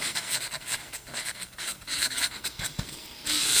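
Blue felt-tip marker writing on paper: a run of faint, quick pen strokes as a word is written out.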